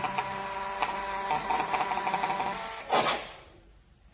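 Built-in receipt printer of an InBody BPBIO750 blood pressure monitor running as it feeds out the printed results slip. It stops about three seconds in, followed by a brief loud rasp as the slip is pulled free.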